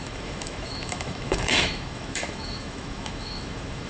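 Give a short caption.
A few sharp clicks and taps as the hunting knife's blade and handle pieces are handled on a workbench.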